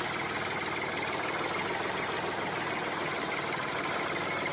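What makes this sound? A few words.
engine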